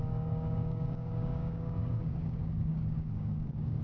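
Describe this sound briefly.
Suzuki GSX-S1000's inline-four engine running at a steady road cruise through an aftermarket Firetong Willy Made exhaust, heard from the rider's seat.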